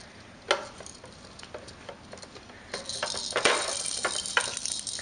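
Hard plastic toys on a baby's activity centre clicking and rattling as they are handled. From about two and a half seconds in there is a dense hissing rattle that lasts about two seconds.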